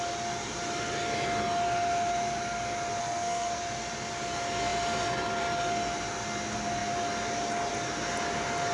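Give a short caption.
Upright vacuum cleaner running on carpet: a steady motor whine over the rush of suction, swelling and easing slightly as it is pushed back and forth.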